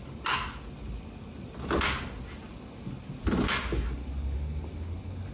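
Knife cutting through an onion and knocking down on a cutting board: a few separate sharp knocks, some in quick pairs, about a second and a half apart.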